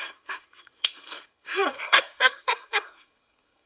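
A man laughing hard in a string of short, quick bursts, falling silent a little after three seconds in.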